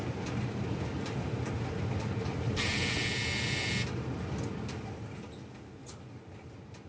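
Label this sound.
washing machine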